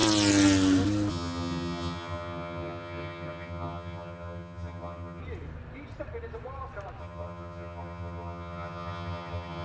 Silverstone Circuit, Towcester, UK - british motorcycle grand prix 2021 ... moto grand prix ...
moto grand prix free practice one ... maggotts ... dpa 4060s to Zoom H5 ...